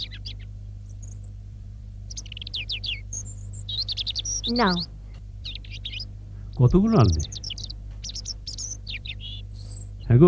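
Small birds chirping in short, high, repeated calls throughout, over a steady low hum. A brief voice sound about seven seconds in.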